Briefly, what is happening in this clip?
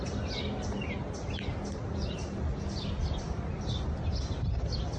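Birds chirping over and over in short, high calls above a steady low hum.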